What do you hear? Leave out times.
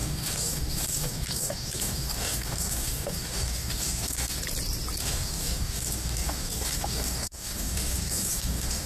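Wet squishing and small clicks of hands rubbing a spice paste into a raw whole chicken, over a steady low hum.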